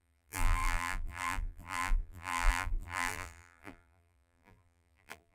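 Toyota Hiace's diesel engine being cranked by the starter in a slow pulsing rhythm, about five pulses over three seconds, then stopping without catching: the cold engine won't fire. A sharp click follows just after the cranking stops.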